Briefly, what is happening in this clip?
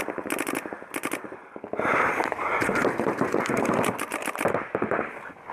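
Paintball markers firing fast strings of shots, burst after burst with short breaks, over a steady background noise.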